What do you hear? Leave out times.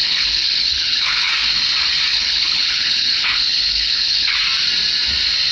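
Model steam locomotive's sound decoder playing its coal-firing effect through the small onboard speaker of a Fleischmann N-gauge BR 044.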